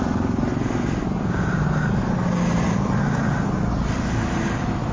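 BSA Gold Star 650's single-cylinder engine idling at a standstill, with road traffic passing.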